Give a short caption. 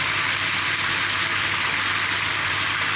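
Hot oil sizzling steadily as cut chicken thigh pieces deep-fry in a small pot; the pieces have been put back in to finish cooking because they were still bloody inside.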